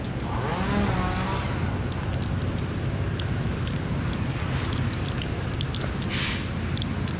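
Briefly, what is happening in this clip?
An engine running steadily.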